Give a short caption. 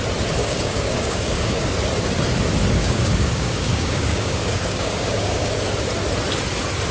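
Steady rain.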